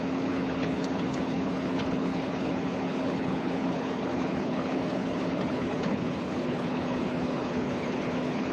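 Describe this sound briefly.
Dump truck driving, heard from inside the cab: a steady engine drone over road and rattle noise.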